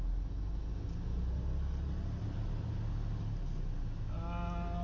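Semi-truck diesel engine running as the rig drives slowly, heard from inside the cab as a steady low rumble. About three quarters of the way in, a steady pitched tone with several overtones sounds over it for about a second and a half.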